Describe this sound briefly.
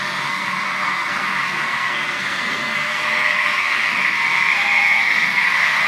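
HO-scale model electric trains running on track.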